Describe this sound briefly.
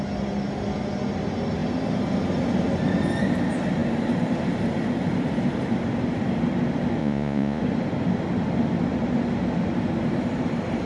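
SNCB electric multiple-unit train pulling out of an underground platform.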